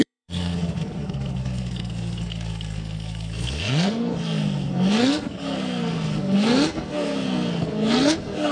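Engine idling steadily, then revved four times about a second and a half apart, each rev rising quickly in pitch and sinking slowly back.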